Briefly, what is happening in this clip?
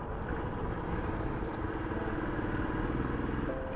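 Motorcycle engine running steadily under way, heard from the rider's seat. The engine note shifts a little with the throttle, over a constant rush of wind on the microphone.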